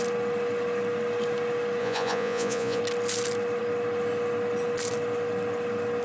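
Fingers shredding imitation crab sticks and handling a plastic wrapper: a few soft, short rustles and ticks over a steady faint hum.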